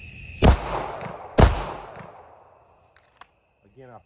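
Two 9mm pistol shots from a SIG P365 XL, about a second apart, each a sharp crack trailed by a fading echo. Crickets chirp steadily in the background.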